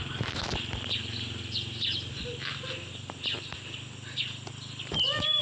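Outdoor ambience of insects chirring steadily, with scattered short clicks and a person's voice calling out briefly near the end.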